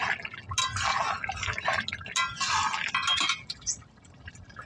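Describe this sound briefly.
A metal spoon scrapes and clatters against a steel bowl and a metal karahi as ground garam masala paste is stirred into a simmering chicken curry, with wet, sloppy liquid sounds.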